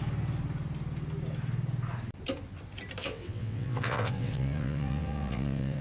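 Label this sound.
motorcycle engine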